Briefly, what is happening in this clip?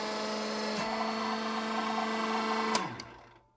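Electric motor and pump of a hydraulic press running with a steady pitched whine, its pitch sagging slightly during two long pushes as the ram bears down on a stack of cookies.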